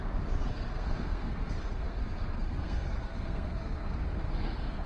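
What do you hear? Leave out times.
Motorcycle riding at road speed: engine and road noise under a heavy, steady low rumble of wind on the microphone.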